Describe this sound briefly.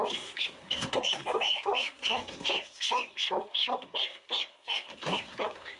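Ducklings peeping in a fast run of high, repeated chirps while a broody mother hen clucks over them, defending the ducklings she has adopted as a hand reaches for them.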